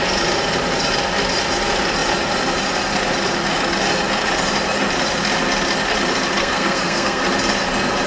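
Centre lathe running steadily, a workpiece turning in the chuck while the cutting tool is fed into it by hand at the carriage and cross-slide handwheels. An even mechanical hum with a few faint steady tones.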